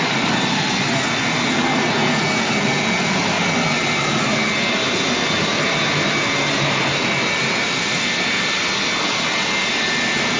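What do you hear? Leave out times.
The Shockwave jet truck's three Pratt & Whitney J34 turbojet engines running loud and steady, with a steady high whine over the jet noise.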